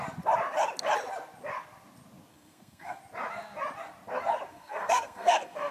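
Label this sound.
dog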